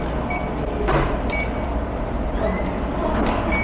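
Mobility scooter's reverse warning beeper giving short, evenly pitched beeps at irregular intervals as the scooter backs up and turns, with a few knocks, the loudest about a second in and near the end.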